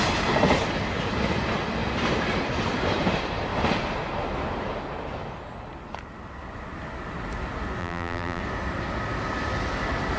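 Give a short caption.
Long container freight train of flat wagons running past at speed.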